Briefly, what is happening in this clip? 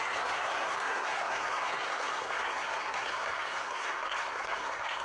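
Audience of students applauding in a large auditorium, many hands clapping at once.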